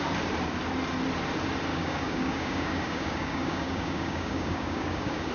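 Volvo EC350 crawler excavator's diesel engine running steadily as the machine digs. Right at the start there is a short, loud crunch as the bucket bites into the dirt and rock of the cut.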